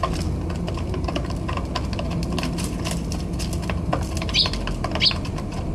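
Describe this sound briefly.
Eurasian tree sparrows giving a few short, sharp chirps.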